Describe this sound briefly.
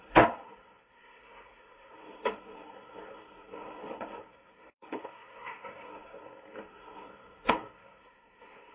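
Sewer inspection camera's push cable being pulled back out of the line and fed onto its reel: irregular scraping and rubbing.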